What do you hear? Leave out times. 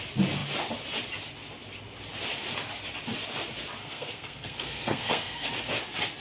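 Chickens clucking.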